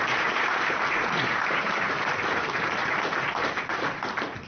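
Audience applauding, a dense patter of many hands clapping that slowly thins toward the end.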